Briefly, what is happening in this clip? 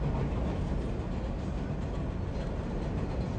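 New York City subway F train running past the platform: a steady loud noise of steel wheels on the rails.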